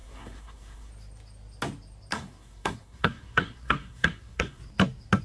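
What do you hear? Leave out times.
A machete chopping into a wooden log.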